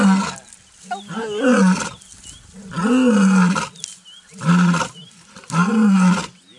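Lioness giving a series of six short, loud calls, about one every second and a half, each rising and then falling in pitch. Faint high chirps sound between the calls.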